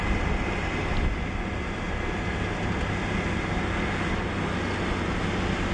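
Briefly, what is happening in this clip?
Diesel engine of an 8x4 dump truck running steadily while its hydraulic hoist raises the tipper bed to unload dirt, with a faint steady whine over the engine.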